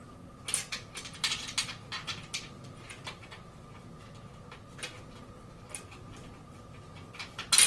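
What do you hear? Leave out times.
Small metal wing nuts and washers being handled and threaded by hand onto the bolts of a light fixture's metal frame: scattered light metallic clicks and clinks.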